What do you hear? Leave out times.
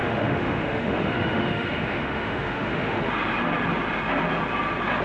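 Steel mill machinery noise.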